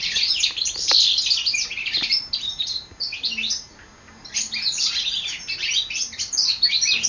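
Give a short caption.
Four-month-old goldfinch hybrid (mule) finches singing and twittering in their cages: a fast, continuous run of high chirps and trills, broken by a few short pauses.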